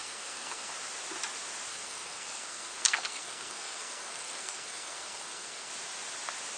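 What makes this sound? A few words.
skewers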